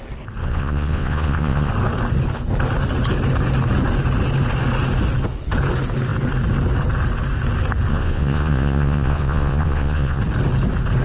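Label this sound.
wind noise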